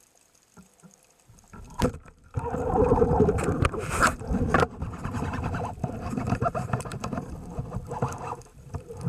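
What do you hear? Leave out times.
Underwater sound through an action camera's housing: near silence.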